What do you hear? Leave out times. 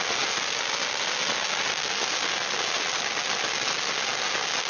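Iron Man 5 Minute Safari ground fountain firework burning, with a steady loud hiss and dense crackling of sparks.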